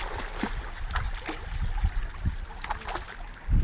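Shallow river water sloshing and splashing lightly, with a few short, sharper splashes. A loud low rumble comes in near the end.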